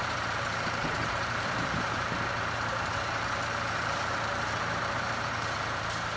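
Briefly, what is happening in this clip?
Brandt road-rail tie train backing slowly, with the low steady hum of its engine running and a faint, steady high-pitched tone over it.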